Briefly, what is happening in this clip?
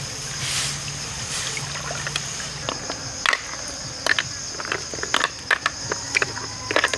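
Steady high insect chorus, with scattered sharp clicks and knocks from cooking work over it.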